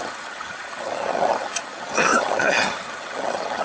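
Kayak paddle strokes splashing and dripping on the sea. About two seconds in come two short loud bursts half a second apart, the loudest sounds here.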